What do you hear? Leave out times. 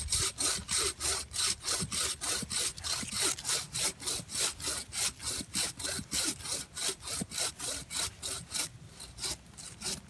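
Hand saw cutting through the trunk of a freshly felled-to-be Christmas tree.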